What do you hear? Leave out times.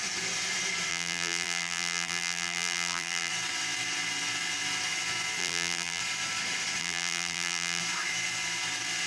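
Benchtop mini mill's spindle running steadily with a high whine while drilling an aluminium block, with a few faint ticks along the way.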